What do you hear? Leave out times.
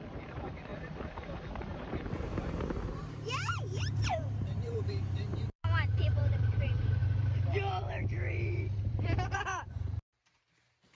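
Side-by-side four-wheeler on the move.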